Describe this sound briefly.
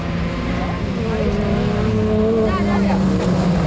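A pack of autocross cars racing on a dirt track, several engines revving up and down together as they pass.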